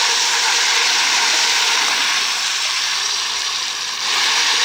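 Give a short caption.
Water spraying and hissing off an electric bike's wheel as it spins in shallow river water under motor power.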